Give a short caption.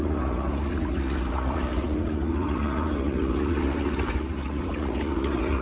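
Shallow lake water sloshing and lapping as a person wades slowly through it, over a steady low hum and rumble.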